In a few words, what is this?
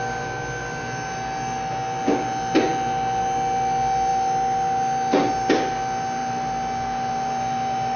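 machine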